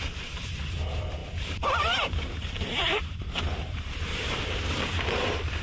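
Rustling and crinkling of a disposable protective coverall and the plastic sheeting on the crawlspace floor as a person rolls over and crawls. Two short pitched sounds come about two and three seconds in.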